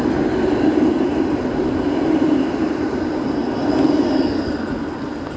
Sound effects > Vehicles
15tram intown
A tram is passing by in the city center of Tampere. Recorded on a Samsung phone.
city-center, public-transport, tram